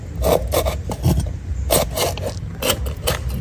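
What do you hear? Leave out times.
Food prep on raw chicken feet: a knife knocking and clicking on a wooden chopping board as the claws are cut off, and the feet handled in a wet steel bowl.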